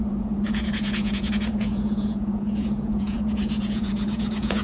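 Fingernail being filed by hand with the medium-grit side of a multi-step nail buffer to take off leftover glue: runs of quick, scratchy back-and-forth strokes. A steady low hum runs underneath, and a single small tap comes near the end.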